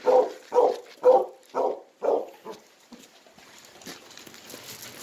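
A hound dog barking about six times in quick succession, roughly two barks a second, then faint rustling.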